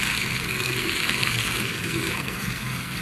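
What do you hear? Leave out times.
Small die-cast McLaren P1 model car rolled by hand across a wooden floor: a faint, steady rolling whir of its wheels.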